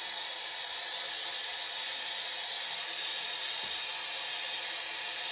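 Acetylene torch flame hissing steadily, with a high steady tone over the hiss, as it heats a copper refrigerant line to unbraze it from an old heat pump compressor.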